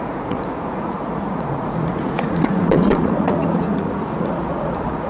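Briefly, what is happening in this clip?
Scattered sharp clicks and taps as a small vintage Metamic electric clock is handled and turned in the hands.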